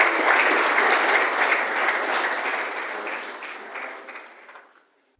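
Audience applauding, many hands clapping, dying away about four and a half seconds in.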